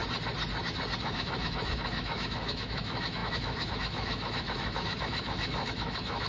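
Stir stick scraping around the inside of a paper cup, mixing resin with blue pigment: a steady, quick run of light scrapes.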